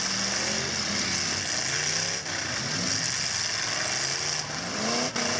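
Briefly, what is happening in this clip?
Several V8 demolition-derby trucks revving hard together, their engine notes repeatedly rising and falling as they accelerate, spin their tyres and back up, with a few sharp knocks among them.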